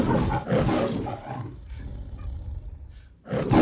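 Lion roar in the manner of the MGM logo: a long rough roar that dies away over the first two or three seconds, then a second short roar near the end.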